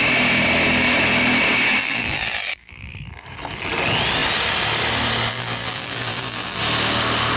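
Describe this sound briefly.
Chicago Electric reciprocating saw cutting through the plastic wall of a chemical tote, running steadily.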